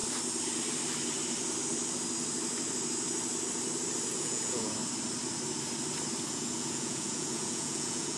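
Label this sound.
drone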